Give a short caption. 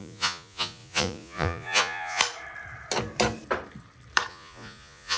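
A metal spoon scraping and tapping against a glass bowl and a frying pan as chopped greens are spooned into the pan and spread over the eggs.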